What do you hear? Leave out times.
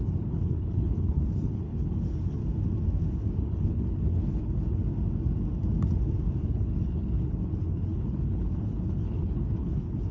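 Car cabin road noise while driving: a steady low rumble of tyres and engine.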